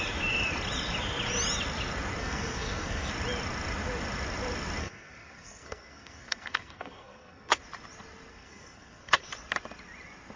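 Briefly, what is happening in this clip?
Birds chirping and calling over a steady high-pitched insect drone and background hiss.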